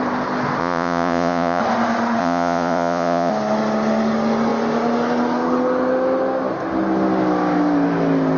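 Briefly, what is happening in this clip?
High-performance sports cars, among them a Porsche 911 and an Audi R8, driving past one after another at speed. Their engine notes repeatedly climb and drop in pitch under acceleration and lifting off, over tyre noise.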